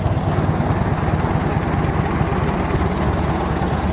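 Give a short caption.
Old two-cylinder stationary diesel engine running steadily at idle, with an even, fast firing beat.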